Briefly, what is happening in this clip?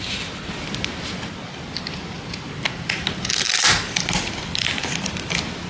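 Upholstery fabric rustling and scraping as a sofa's skirt is tucked and pressed over its wooden frame, in short irregular bursts.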